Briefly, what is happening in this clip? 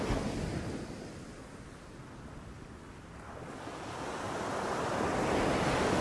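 Sea waves breaking and washing up a beach in three surges.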